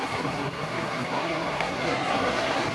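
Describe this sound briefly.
Motor vehicles driving on a dirt track.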